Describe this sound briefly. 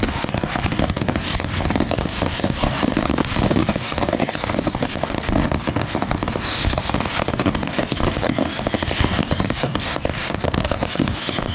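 Fireworks going off in a dense, continuous run of rapid crackling pops.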